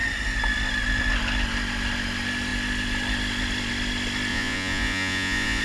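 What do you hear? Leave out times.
Triumph Tiger 800 XC's three-cylinder engine running under way at a fairly steady pitch.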